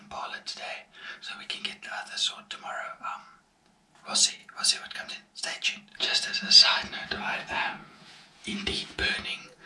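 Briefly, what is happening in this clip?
A man whispering, speaking steadily with short pauses.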